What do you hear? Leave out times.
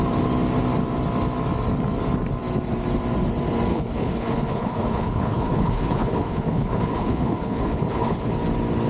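Motorcycle engine running steadily at cruising speed, a constant pitched drone, with wind and road rush over the microphone.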